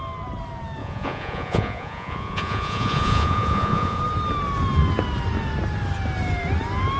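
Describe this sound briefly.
Emergency vehicle siren wailing. Each cycle sweeps up quickly, holds its high note.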